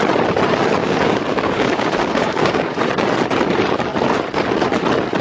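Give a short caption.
Steady rush of wind over the microphone mixed with the running noise of a ZCU-30 diesel-electric locomotive travelling fast, heard from its cab window.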